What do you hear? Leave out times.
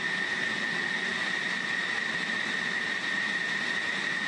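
F-16 fighter jet's engine running steadily on the ground: a high, steady whine over a rushing noise.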